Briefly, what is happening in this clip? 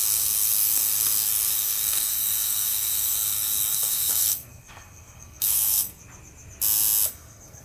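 Electric tattoo machine buzzing steadily as it inks the skin.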